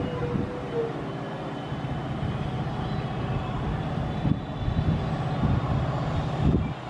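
An EMD WDP4 diesel locomotive's two-stroke engine running steadily at full notch as the train approaches, heard as a low rumble. The end of a horn note fades about half a second in, and two brief thumps come about four and a half and six and a half seconds in.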